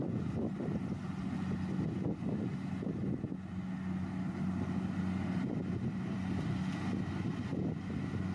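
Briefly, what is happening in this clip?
Kubota DC-70G Plus rice combine harvester at work cutting and threshing rice: its diesel engine keeps up a steady hum under a mechanical rattle.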